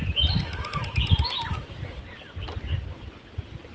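Small birds chirping and calling in quick sliding notes, busiest in the first half and sparse after that. Low, irregular rumbles of wind or handling noise on the microphone run underneath.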